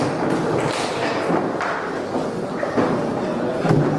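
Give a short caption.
Foosball table in play: the ball and plastic men knocking, rods clacking, with several sharp knocks at irregular intervals. Voices in a large hall underneath.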